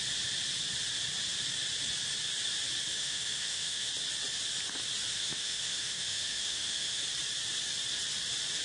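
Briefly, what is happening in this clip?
Steady insect chorus: a continuous high-pitched drone that holds the same level throughout without breaks.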